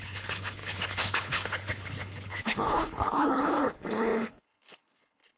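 A dog panting quickly, then a few short pitched dog vocal sounds, stopping abruptly about four and a half seconds in.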